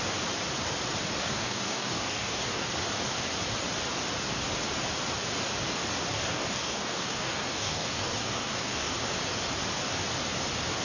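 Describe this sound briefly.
Waterfall cascading over boulders: a steady, unbroken rush of white water.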